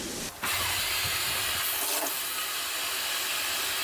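Kitchen mixer tap turned on about half a second in, water running steadily into a metal stovetop kettle as it fills.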